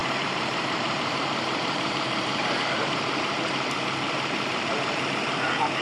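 An engine running steadily at idle, a constant drone with a hiss over it.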